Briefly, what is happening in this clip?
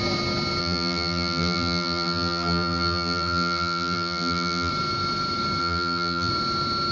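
Helicopter cabin noise: the turbine engine's steady whine, several fixed high tones over a constant rush of engine and rotor noise.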